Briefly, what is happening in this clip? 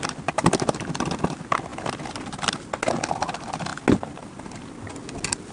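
Screwdriver backing out the small corner screws of a guitar pedal's acrylic back plate, with scattered small clicks and scrapes of metal on screw and enclosure.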